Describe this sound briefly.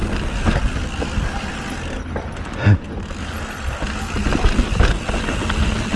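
Mountain bike riding down a steep rocky dirt trail: tyres rolling over sand and sandstone steps, with the bike knocking and rattling over the bumps and drops.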